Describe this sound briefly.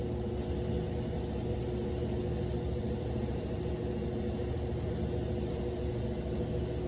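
Steady low mechanical hum with a few steady tones over a rumble, unchanging throughout.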